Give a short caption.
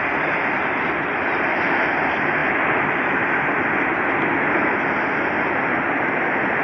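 Boeing 747-400's four turbofan engines at takeoff power as the airliner climbs away just after liftoff.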